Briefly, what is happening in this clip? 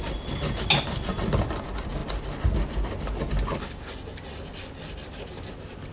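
Toothbrush bristles scrubbing the ribbed plastic cover of a semi-automatic washing machine: quick, irregular back-and-forth rasping strokes with scattered sharp clicks.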